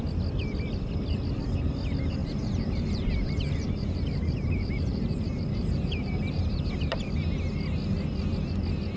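Birds calling in many short, overlapping chirps, with a steady high trill like an insect's and a steady low rumble beneath. A single sharp click comes about seven seconds in.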